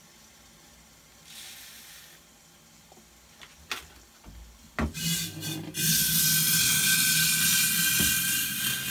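Just-boiled water poured from a stainless stovetop kettle into a ceramic mug, after a sharp click about three and a half seconds in and the kettle being lifted off the gas burner. The pour is the loudest part and lasts about three to four seconds, ending near the end.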